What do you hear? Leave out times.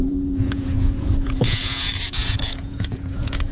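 Boat engine droning steadily, a low even hum.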